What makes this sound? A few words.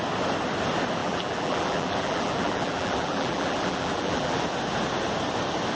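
river rapids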